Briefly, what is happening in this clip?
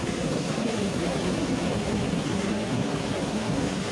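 Pacific Ocean surf breaking and washing up a sandy beach: a steady, continuous rush of waves.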